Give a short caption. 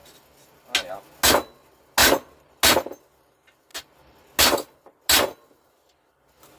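Hammer blows peening the rivets of a new sprocket nose tip onto a 36-inch Cannon chainsaw guide bar, with the bar resting on a chunk of aluminum as an anvil. There are about seven sharp, loud strikes at uneven intervals, with a few lighter taps between them.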